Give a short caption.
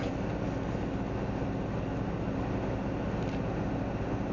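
Steady, loud low engine drone with a constant hum, and scattered sharp clicks over it.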